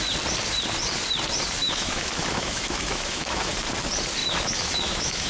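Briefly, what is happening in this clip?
Footsteps on a wet paved road in light rain, over a steady hiss of rain and dripping.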